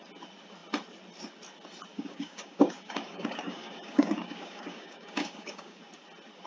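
Scattered clicks and knocks, four sharper ones among softer rustling: computer mouse clicks and handling at a desk.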